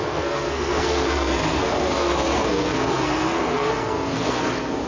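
Dirt late model race cars' V8 engines at racing speed, the pitch rising and falling with the throttle as the cars go through the corners, swelling loudest about one and a half seconds in.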